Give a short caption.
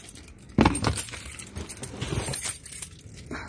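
Plastic cargo-area trim of a 2012 Toyota Prius being handled and the floor cover lifted.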